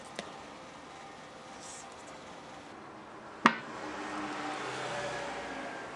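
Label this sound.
knock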